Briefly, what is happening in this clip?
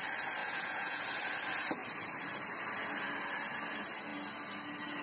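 CNC plasma cutting torch cutting channel steel: a steady, loud, high hiss.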